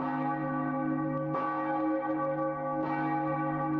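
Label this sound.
church bell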